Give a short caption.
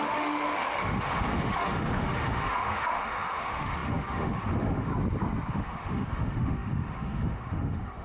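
Renfe electric locomotive running light through a station.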